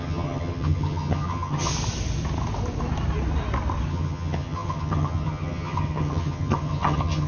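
Open-air ambience of a park court: a steady low rumble with faint distant voices, a brief hiss about one and a half seconds in, and a single sharp smack near the end.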